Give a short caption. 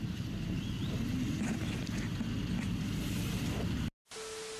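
Steady road and engine noise heard from inside a car.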